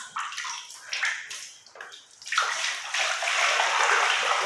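Water splashing in a plastic basin as a wet cat is held and rubbed in it, then from about halfway in a steady loud pour of water from a plastic jug over the cat into the basin.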